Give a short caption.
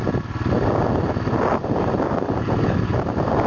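Heavy diesel truck engine running steadily at idle, a deep low rumble.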